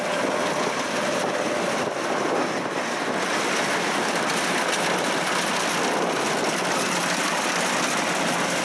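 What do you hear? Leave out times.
Kubota DC-93 combine harvester running steadily while cutting rice: its engine and harvesting machinery make a continuous mechanical noise.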